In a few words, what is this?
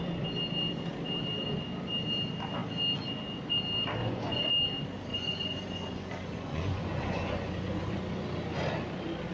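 forklift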